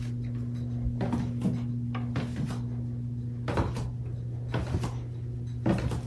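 Footsteps on a wooden floor: short knocks, often in pairs, every second or so, over a steady low hum.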